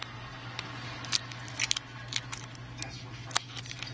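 Clear plastic film crackling in scattered, irregular clicks as fingers press and handle the screen wrapped in it, with a steady low hum underneath.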